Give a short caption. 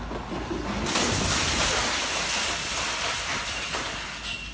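Reinforced-concrete wall section breaking away and collapsing onto rubble as a demolition excavator pulls it over.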